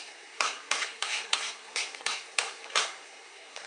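Metal ladle scraping and knocking against the sides of an aluminium pressure cooker as it stirs thick ragi kali (finger-millet porridge), about two to three strokes a second with a short pause near the end.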